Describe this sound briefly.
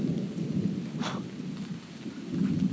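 Thunder rumbling low in swells as a storm passes.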